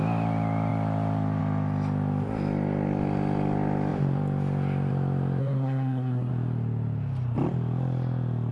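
2018 Honda Grom's 125 cc single-cylinder four-stroke engine running under way, heard from the rider's seat. The note holds steady, breaks briefly twice early on, then slowly falls as the revs come down, with a quick dip and return in pitch a little before the end.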